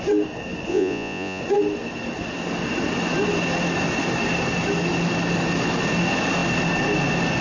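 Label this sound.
train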